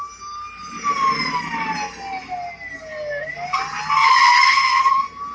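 Police car siren on a film soundtrack, played from a TV, wailing slowly: its pitch falls for about three seconds, then rises again. Tyres screech briefly about three and a half seconds in.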